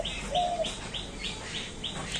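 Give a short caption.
Birds chirping.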